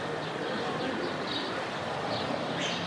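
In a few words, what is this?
birds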